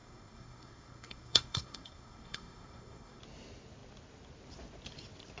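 Automatic wire stripper clicking as its jaws clamp and strip insulation from a wire end. A quick cluster of sharp clicks comes about one and a half seconds in, then a few faint clicks near the end.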